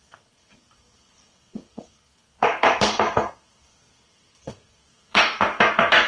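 Plastic cookie cutter knocking on a countertop in two quick runs of about six sharp knocks each, a couple of seconds apart, with a few faint taps between.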